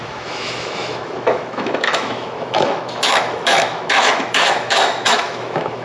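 A wrench working a 10 mm nut off a car's upper fender support: a run of sharp clicks, about two a second, thickest in the middle.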